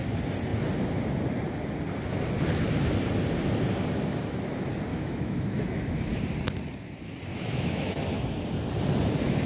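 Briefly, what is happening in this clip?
Surf breaking on a beach, mixed with wind buffeting the microphone, as a steady rushing noise.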